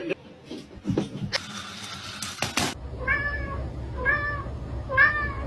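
Domestic cat meowing three times, about a second apart, each call rising and falling. Before the meows come some short sharp sounds and about a second of rushing noise.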